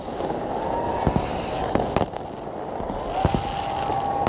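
Fireworks going off: a string of sharp bangs and two hissing bursts over a dense, steady background din.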